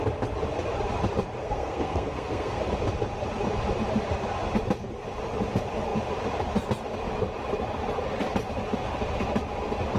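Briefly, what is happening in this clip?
The Sóller railway's narrow-gauge electric train running along the track, heard from the last carriage: a steady loud rumble of wheels on rail with frequent clicks, knocks and rattling of the carriage over the rail joints.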